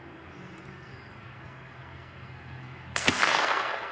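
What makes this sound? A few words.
rifle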